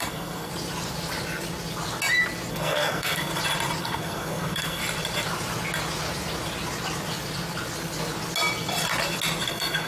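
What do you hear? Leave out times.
Metal spoon clinking and scraping against a stainless steel pot and a ceramic bowl as braised potatoes are scooped out. The clinks come in scattered clusters.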